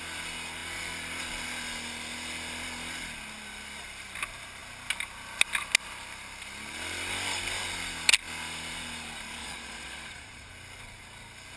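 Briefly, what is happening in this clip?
Can-Am Outlander XMR 1000 ATV's V-twin engine running under load on a steep rocky climb, revving up and easing off several times.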